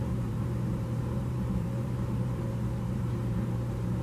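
Steady low hum with a faint even hiss underneath: background noise of the room or the recording.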